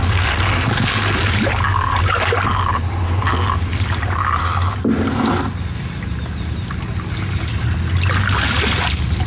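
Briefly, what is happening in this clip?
Sound-design soundscape of the sea: a steady low rumble with water-like swishes and splashes coming and going, and a few sharp clicks.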